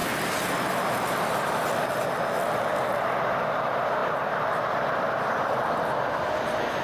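Twin turbofan engines of an Embraer regional jet running at low taxi power, a steady jet rush with no change in level.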